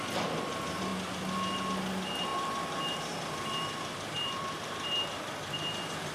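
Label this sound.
reversing alarm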